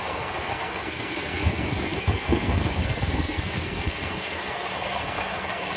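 1970s Club Car electric golf cart, run on a 36-volt battery bank, driving along a paved street: a steady rushing running noise with a few low bumps about two seconds in.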